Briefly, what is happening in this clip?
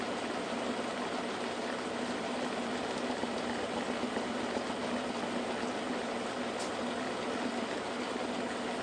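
Old milling machine running steadily under a cut in metal, its motor and gearing making a constant hum.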